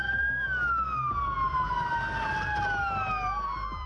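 Two police sirens wailing together, each gliding slowly up and down in pitch out of step with the other, so that their tones cross.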